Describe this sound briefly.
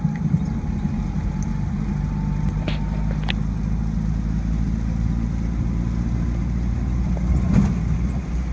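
Car cabin noise while driving: a steady low engine and road rumble.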